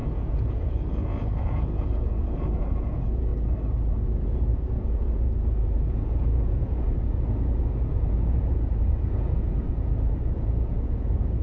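Steady low rumble inside a vehicle's cabin while it drives at speed into a strong sandstorm headwind, with engine, road and wind noise blended together.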